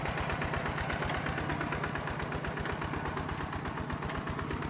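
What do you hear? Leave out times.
Single-cylinder diesel engine of a Kubota RT120 walking tractor running steadily under load as its cage wheels churn a flooded paddy, a fast even chugging.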